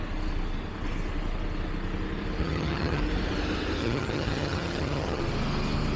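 City bus engine running with a steady low rumble, with a little more hiss building in the second half.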